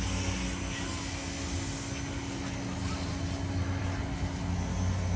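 A steady low mechanical drone with a constant hum.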